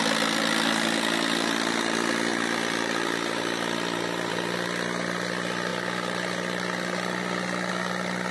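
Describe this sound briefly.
Escort 340 tractor's diesel engine running steadily while working a harrow through the soil, puffing black smoke under load.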